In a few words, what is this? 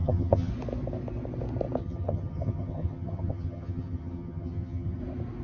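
knocks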